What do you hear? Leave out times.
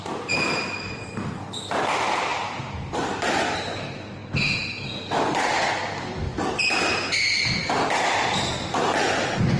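A squash rally.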